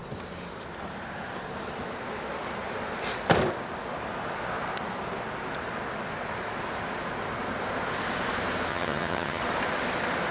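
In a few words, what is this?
car door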